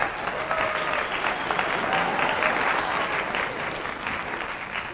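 Crowd applause: dense, steady clapping with a few faint voices mixed in, easing off slightly near the end.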